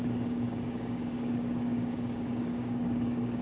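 Steady hum of a running appliance: one constant low tone over an even hiss, unchanging throughout.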